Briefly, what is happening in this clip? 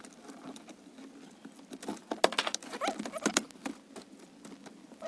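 Plastic dashboard trim of a 2015 Honda Fit being handled and pressed back into place.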